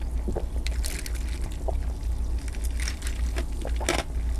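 Close-miked sipping of soda from a glass: a string of short wet slurps and clicks over a low steady hum.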